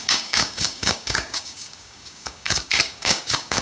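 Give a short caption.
A deck of tarot cards being shuffled by hand.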